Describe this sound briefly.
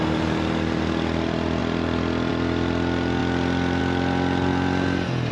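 Vehicle engine running on the move.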